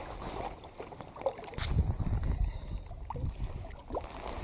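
Lake water lapping and sloshing against shoreline rocks, with wind buffeting the microphone as low rumbling gusts from about two seconds in, after a brief knock.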